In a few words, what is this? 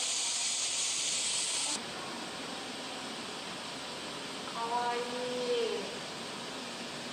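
ambient noise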